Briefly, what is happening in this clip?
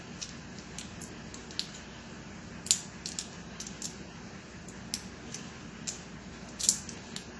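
Small, sharp clicks and taps from handling the small parts of a 4L60E transmission's pressure manifold switch assembly. They come at irregular intervals.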